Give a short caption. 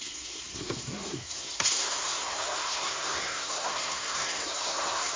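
Kitchen faucet running cold water onto cooked jumbo pasta shells in a stainless steel colander in the sink.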